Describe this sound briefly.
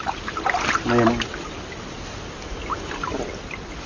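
Muddy water splashing and sloshing as a mosquito net is hauled through a shallow pond by people wading in it, coming in several separate bursts of splashing.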